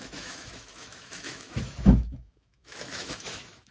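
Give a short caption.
Clear plastic packaging bag crinkling and rustling as a camouflage backpack in it is handled and pulled from its box.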